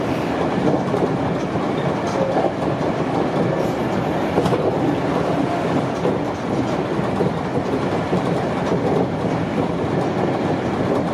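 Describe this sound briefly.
Sanyo Electric Railway 5000 series electric train running at speed, heard from just behind the driver's cab: a steady noise of wheels on rail, with a clickety-clack over the track.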